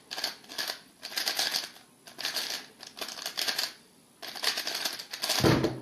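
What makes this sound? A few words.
Rubik's cube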